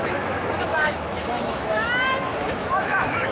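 Distant shouting from players and spectators at a field game: several separate shouts a second or so apart over a steady outdoor murmur.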